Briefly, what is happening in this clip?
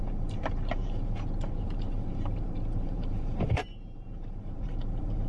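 Steady low hum of a car cabin, with a few faint clicks.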